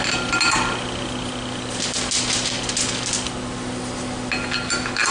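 Light metal clicks and clinks as a steel flywheel and its bolts are fitted against a diesel engine's crankshaft flange, trying whether the bolt holes line up; they come in three short clusters over a steady low hum.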